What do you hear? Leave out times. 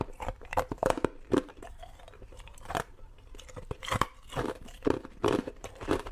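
Hard ice cubes bitten and crunched in the mouth, picked up close by a clip-on microphone: a continuous, irregular run of sharp cracks and crunches.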